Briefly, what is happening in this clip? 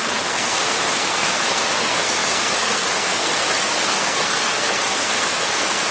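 Mountain stream rushing over boulders in small cascades: a steady, unbroken rush of splashing water.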